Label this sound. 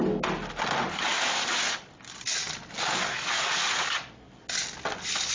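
soil sieving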